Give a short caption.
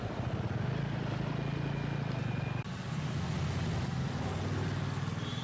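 Motor vehicle engine running close by, a steady low drone with a fast, even pulse.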